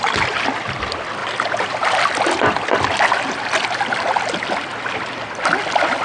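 Water lapping and sloshing around swimmers in shallow water, with scattered small splashes and two sharper splashes about two and a half seconds in.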